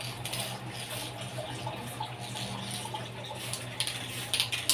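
Aerosol lubricant spray hissing in short bursts onto a bike suspension fork's stanchions, over a steady low hum. A few louder sharp clicks come near the end.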